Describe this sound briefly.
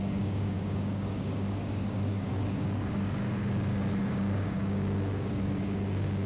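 Heavy diesel engines of Øveraasen airport snow-clearing trucks running steadily under load as they pass, with a constant low drone and a high hiss of snow being swept and blown.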